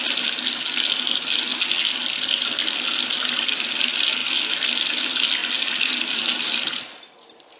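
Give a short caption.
Moen Arbor MotionSense kitchen faucet, switched on by its motion sensor, running a steady stream of water into a stainless steel sink.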